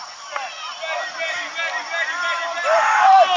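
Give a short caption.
Spectators and players calling out indistinctly during a rugby match, with two short blasts of a referee's whistle.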